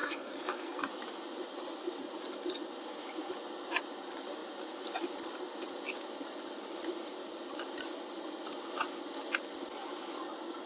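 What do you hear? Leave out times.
Aluminium foil crinkling and a fork scraping and tapping as a cooked foil-packet meal is scraped out onto a plastic plate: scattered faint, sharp clicks and crackles.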